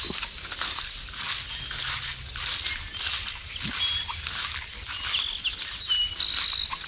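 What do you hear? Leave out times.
Wild birds calling and singing.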